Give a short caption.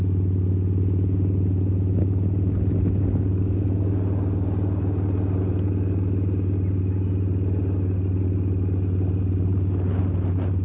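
Harley-Davidson V-Rod's 1250cc liquid-cooled V-twin running steadily under way at road speed.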